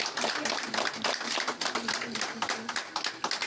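Audience applauding: many hands clapping unevenly.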